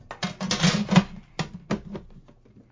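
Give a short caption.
Hands opening a cardboard trading-card box: irregular scrapes, rustles and knocks as the box is handled and its flap pulled open.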